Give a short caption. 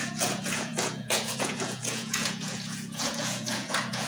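A wooden stick scraping and tapping over wet concrete in a styrofoam block mould, striking off the excess mix in a run of short, quiet strokes.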